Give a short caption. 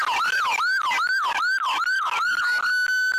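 Police car siren in fast yelp mode.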